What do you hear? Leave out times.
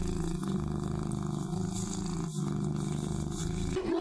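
Animal sounds in turn. A steady low hum of even pitch comes first.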